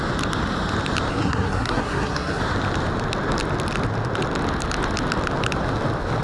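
Rain and wind noise on a bicycle helmet camera's microphone while riding on a wet road: a steady low rumble and hiss, with scattered sharp ticks of raindrops hitting the camera.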